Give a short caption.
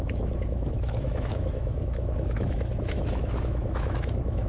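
Fishing boat's engine running steadily under a constant rush of wind on the microphone, with irregular splashes of small waves against the hull.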